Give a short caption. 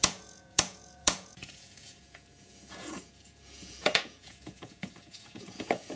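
Whale chain riveter being worked with a spanner to stake a solid rivet on a motorcycle drive chain.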